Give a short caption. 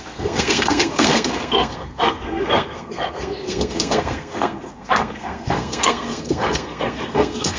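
A Doberman whimpering and panting, with irregular short clicks and scuffs as it moves about on a tiled floor.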